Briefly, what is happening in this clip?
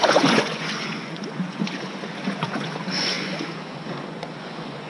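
Lake water lapping and sloshing around a wakeboarder floating at the surface, with a few louder splashes against the microphone.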